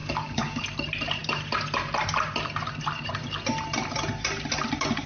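Wire whisk beating a thin mixture of milk, sugar, yeast and eggs in a glass bowl: quick, even clicks and clinks of the wires against the glass, with a wet swishing of the liquid.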